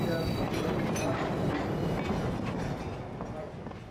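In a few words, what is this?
train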